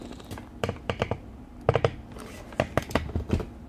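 Handling noise: a run of light, irregular clicks and taps, about fifteen over four seconds.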